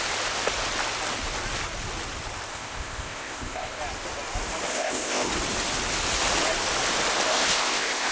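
Ocean surf washing over lava rocks, a steady rush with wind buffeting the microphone.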